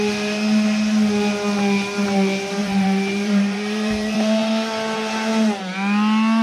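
Electric palm sander running steadily while sanding a wooden board flat. Near the end it is switched off and winds down with a falling pitch.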